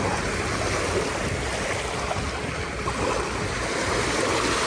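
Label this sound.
sea waves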